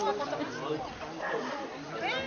Janeiro de Baixo, Portugal - Sunday's Church Bell
The presented sound footage is the Janeiro de Baixo church bell calling the people to the religious event. The bells are actually played by the priest, no machines. We can carefully hear that the priest is enjoying playing those.
We can also hear the people gathered near the church.